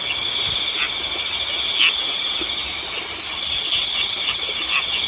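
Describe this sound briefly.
Night chorus of crickets trilling steadily at two high pitches, with frogs giving scattered short chirps.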